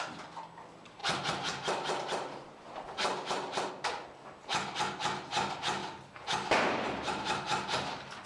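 Footsteps scuffing and crunching on a debris-strewn concrete floor, with gear and clothing rustling: irregular clusters of scrapes and knocks every second or two.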